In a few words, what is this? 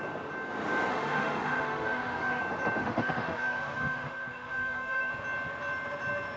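train horn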